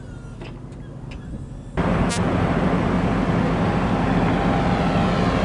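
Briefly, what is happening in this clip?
Boeing Insitu ScanEagle drone's small propeller engine buzzing as the aircraft flies in toward its SkyHook recovery rope.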